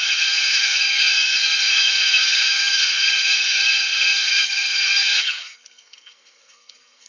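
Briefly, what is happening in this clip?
Wood lathe running with the beech workpiece spinning under abrasive.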